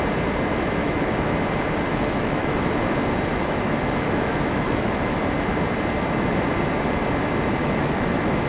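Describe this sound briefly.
Steady wind rush and motor drone heard from a camera aboard a small aircraft in flight.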